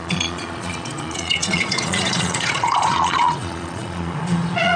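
Liquid poured from a glass bottle into a metal mug, with short gurgles and splashes. A cat meows near the end.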